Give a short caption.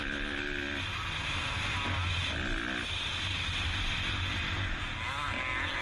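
Kawasaki KX450F's single-cylinder four-stroke engine revving up and down over and over as the dirt bike is ridden hard around a motocross track, with wind noise on the microphone.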